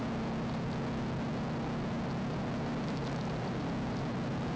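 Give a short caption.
Motorcycle engine running under way, heard through a dashcam's microphone along with a steady rush of wind noise.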